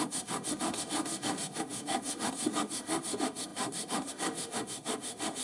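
A Japanese sanding sponge (abrasive rust eraser) scrubbed rapidly back and forth on surface-rusted metal, about five rubbing strokes a second.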